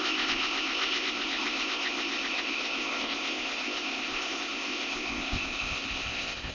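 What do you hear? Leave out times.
Electric drill running steadily as a twist bit bores into a cast iron doorstop, cutting the hole that will be tapped for threads.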